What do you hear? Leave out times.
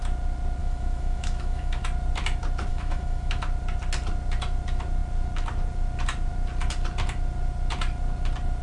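Irregular keystrokes of someone typing on a computer keyboard, over a steady hum with a thin constant whine.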